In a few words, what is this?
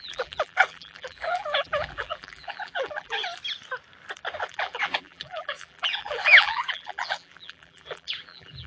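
parakeet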